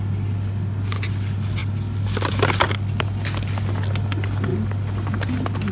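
Boxed soap bars being handled and pulled from a wire store shelf: scattered small clicks and rustles, with one sharp knock about two and a half seconds in, over a steady low hum.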